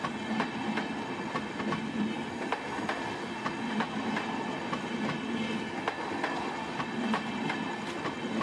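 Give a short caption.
Indian Railways WAP-7 electric locomotive and its passenger coaches running through a station at speed without stopping: a steady rushing rumble with the regular clickety-clack of wheels over rail joints.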